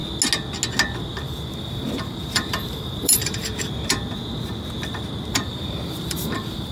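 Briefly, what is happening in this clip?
Hand ratchet clicking in short, irregular runs while a 14 mm brake caliper bolt is turned, with a few sharper tool clicks. A faint steady high whine sits underneath.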